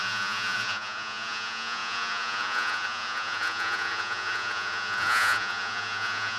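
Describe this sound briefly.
Inside the cabin of a SEAT Ibiza SC Trophy race car at racing speed: the engine runs hard, with its pitch dropping and picking up again several times as the driver lifts and accelerates.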